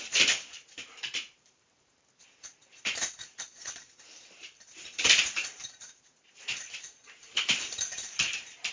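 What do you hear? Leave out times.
A dog's claws clicking and scrabbling on a hard kitchen floor as it dashes, skids and turns chasing a laser dot, in rapid bursts of clicks with short pauses between them.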